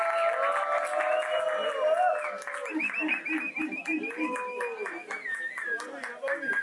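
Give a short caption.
A small crowd of men shouting and whooping together.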